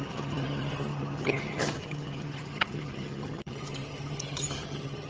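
Steady low hum of a microwave oven running, with a faint click or two of a metal fork on the plastic dinner tray.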